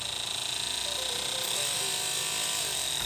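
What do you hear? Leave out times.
12-volt DC mini air compressor running steadily, its small motor-driven piston pump building pressure shown on its dial gauge.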